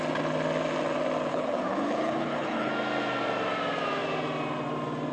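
FV432 armoured personnel carrier's six-cylinder Rolls-Royce K60 multi-fuel engine running under load as the tracked vehicle drives over rough ground. The engine pitch rises about two seconds in and falls back by about four seconds.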